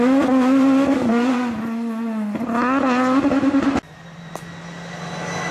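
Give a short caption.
Rally car engines at full stage pace: a Peugeot 206 rally car comes up and revs up and down repeatedly as it brakes, shifts gear and accelerates out of a hairpin, with some tyre squeal.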